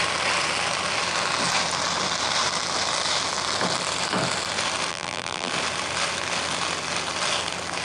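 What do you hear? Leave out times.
Boiled rice sizzling in hot oil in a nonstick pan while being stirred and scraped with a silicone spatula, with scattered scrapes against the pan.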